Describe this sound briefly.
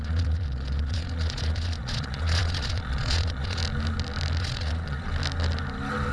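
Compact dirt-track race car's engine running hard, heard from inside the cockpit, its pitch rising and falling through the laps, with many sharp knocks and rattles throughout.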